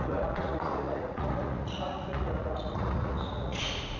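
Volleyball play in a gymnasium: the ball is struck and lands on the wooden floor in several sharp smacks, with short shoe squeaks and players' voices echoing in the hall.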